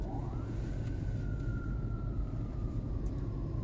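Steady low rumble of dense, slow-moving road traffic heard from inside a car. A faint whining tone rises about half a second in, then slowly falls.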